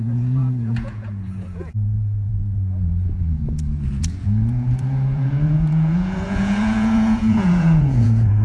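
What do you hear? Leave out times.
Ford Puma's engine revving hard, rising and falling again and again, as the car slides around on loose dirt, with tyre and dirt noise underneath.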